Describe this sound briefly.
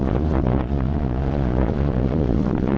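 Steady wind buffeting the microphone of a camera mounted on the hood of a moving vehicle, with the vehicle's road noise underneath.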